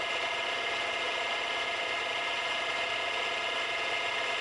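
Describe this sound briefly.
Milling machine running steadily as an end mill plunges into a lathe top slide to spot flat bottoms for drilling.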